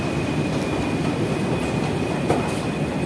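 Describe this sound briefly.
Metro station escalator running: a steady mechanical rumble and hum with a thin high whine and occasional light clicks.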